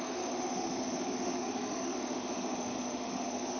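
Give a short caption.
Diesel engines of heavy earthmoving machinery, an excavator and a dump truck, running steadily with an even hum while the excavator loads soil.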